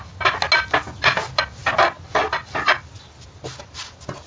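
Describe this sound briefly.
Long, thin rod rolling pin clacking and knocking against a hard tabletop as yeast dough is rolled out, in irregular clusters of sharp clicks with a few short rubbing hisses in between.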